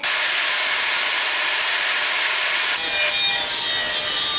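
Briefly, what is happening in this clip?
Handheld rotary tool with a cut-off wheel cutting a metal piece held in a vise, its high whine rising and falling as the wheel bites and eases off.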